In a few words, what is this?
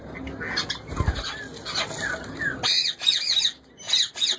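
parakeet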